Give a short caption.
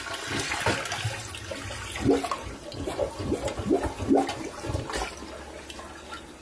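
Toilet flushing with a rubber plunger seated in the bowl.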